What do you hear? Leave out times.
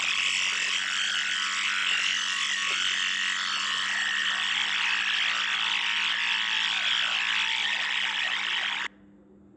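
A recording played back through a phone voice-changer app's duck effect, pitched far up into a shrill, garbled squawking.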